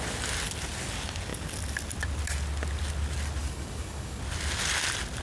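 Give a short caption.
Dry leaves and clothing rustling as a person shifts while lying prone. A few short, sharp clicks come from handling a .22 rifle.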